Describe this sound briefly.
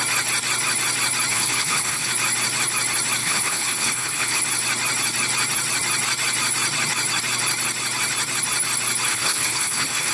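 Lathe tool cutting the face of a large spinning steel clutch hub, giving a steady high-pitched squeal made of several tones at once.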